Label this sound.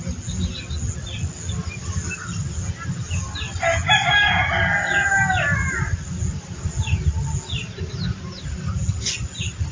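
rooster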